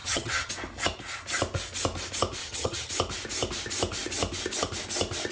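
Small hand air pump worked fast in quick, even strokes, about four a second, each stroke a short rasping rush of air as it inflates a vinyl exercise ball.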